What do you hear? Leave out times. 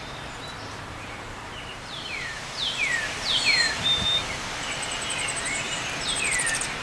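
Chickadees calling at a birdhouse: rapid runs of short, high chirps, each falling in pitch.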